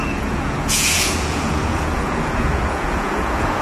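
Low, steady city street rumble, with one short sharp hiss, like a release of air, about a second in.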